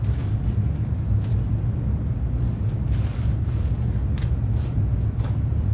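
A steady low rumble of workshop background noise, with a few brief soft rustles and wipes from nitrile-gloved hands and cloth as stain is worked onto a wooden guitar body.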